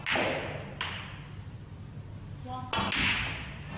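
Snooker cue tip striking the cue ball, with the clicks of balls on a match table. Each sharp click is followed by a short hall echo, and the loudest pair of clicks comes close together about three seconds in.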